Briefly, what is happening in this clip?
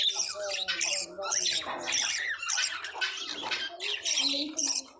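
A flock of caged budgerigars chattering and squawking.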